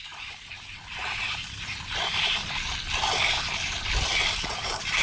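Milk squirting by hand from a cow's teat into a steel pot in rhythmic spurts, about two a second, faint at first and louder after about a second.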